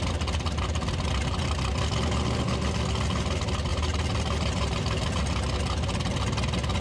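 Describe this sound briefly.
Mega truck's engine running steadily and loudly, heard from inside its open roll-cage cab.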